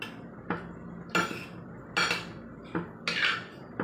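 Metal spoon and fork clinking and scraping against a plate while scooping rice: about six short, sharp clinks at uneven intervals, the loudest two near the middle.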